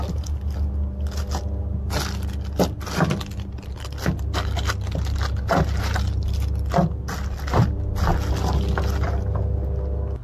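Clear plastic bags of small accessories and a cardboard box being handled, crinkling with scattered sharp crackles. A steady low hum runs underneath and stops near the end.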